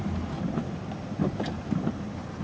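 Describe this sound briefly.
Steady low rumble of a car's engine and tyres on a wet road, heard from inside the cabin, with a few brief sharp ticks.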